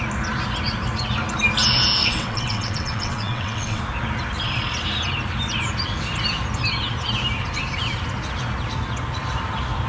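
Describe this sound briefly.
A mix of wild birds calling and chirping in the early spring morning, many overlapping short calls.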